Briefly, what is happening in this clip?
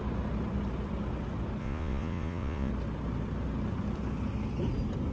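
Heavy truck's diesel engine running steadily at low revs, a continuous low rumble.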